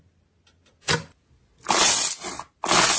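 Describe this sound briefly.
Hands working slime. First comes a dense crackle of small clicks as fingers press into bead-filled slime in a glass bowl.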